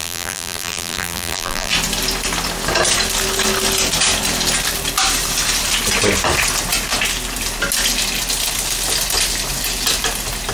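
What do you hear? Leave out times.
An egg frying in oil in a nonstick pan, with a steady sizzle full of spattering pops and the scrape and tap of a wooden spatula in the pan.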